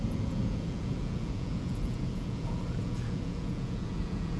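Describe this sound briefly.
A car driving, heard from inside the cabin: a steady low rumble of engine and tyre noise, with a faint hum that slowly drops in pitch.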